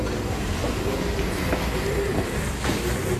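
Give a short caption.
Lentil fritters (dahi bhalle) deep-frying in a pan of hot oil, sizzling steadily.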